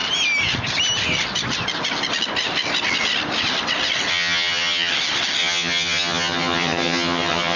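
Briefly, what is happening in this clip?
A large flock of gulls calling all at once, many high cries overlapping without a break.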